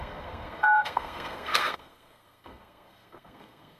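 A single dual-tone telephone keypad beep, about a third of a second long, through a telephone-entry call box's speaker over a steady hiss: the resident pressing a phone key to release the door lock. A short, harsh burst follows just under a second later.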